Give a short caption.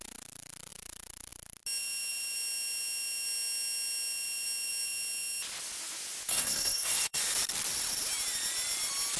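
Raw binary data of the Audacity program file (audacity.exe) played back as audio.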